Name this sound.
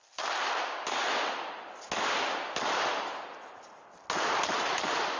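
pistol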